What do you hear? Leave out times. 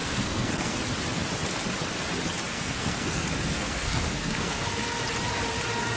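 Heavy rain pouring down steadily, with thunder rumbling low underneath.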